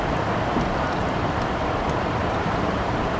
Cedar Creek Park, Parkway Boulevard, Allentown, PA, USA - Bridge over the river Muhlenberg
This is one of the most peaceful spots on campus - a tree covered bridge over the flowing waters coming from the waterfall. From here you can see the entire lake at just below eye level, and the microphone is placed in such a way as to capture both the roar of the waterfall and the gentle trickle of the river.
4 December 2014, 15:45